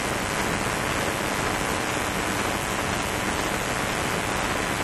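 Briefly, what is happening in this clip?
Steady, even hiss of background noise with no speech, opened by a single sharp click.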